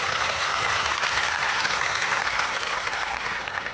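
A large audience applauding, the clapping thinning out near the end.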